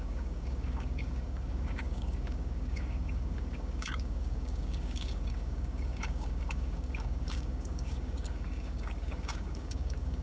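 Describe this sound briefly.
A person chewing and biting into grilled chicken, with scattered wet mouth clicks.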